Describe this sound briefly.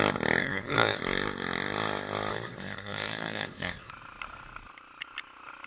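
Dirt bike engine revving hard and unevenly on a steep trail climb.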